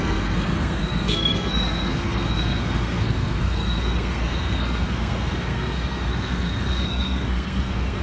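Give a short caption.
Outdoor street ambience: a steady low rumble of road traffic.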